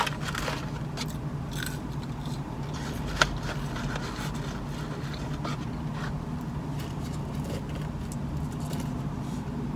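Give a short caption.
A person eating McDonald's fries with her fingers.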